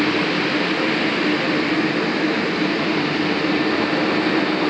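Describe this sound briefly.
Four-engine turboprop transport plane taxiing, its engines running in a loud, steady drone with a constant hum.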